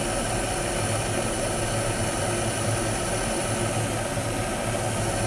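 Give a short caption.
Green Chef 1.8-litre electric kettle with water and green tea leaves bubbling close to the boil: a steady rushing hiss with a low hum underneath.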